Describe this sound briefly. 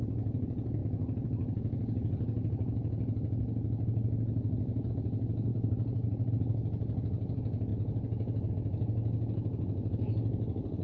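Steady low engine hum that runs evenly throughout, with no change in pitch or speed.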